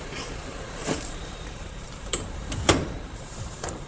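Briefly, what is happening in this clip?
A few scattered light clicks and knocks as laundry is handled at a top-loading washing machine.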